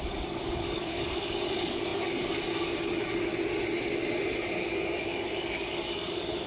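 A steady mechanical hum that grows louder through the middle and eases off near the end.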